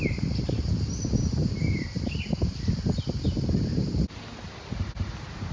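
Birds chirping in short calls over a steady high hiss, with a loud, choppy low rumble on the microphone that cuts off abruptly about four seconds in.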